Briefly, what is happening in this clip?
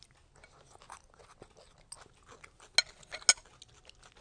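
Chewing and crunching from two people eating crisp fried Mughlai paratha and breaded chicken chop, with a few sharp crunchy bites or clicks scattered through.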